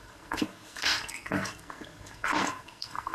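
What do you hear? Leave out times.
Metal spoon clinking against a plastic bowl and squelching through raw chicken pieces in wet batter marinade.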